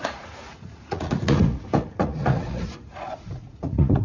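Irregular knocks and thumps of hands handling the computer's case and the wooden crate: a run of knocks about a second in, and more near the end.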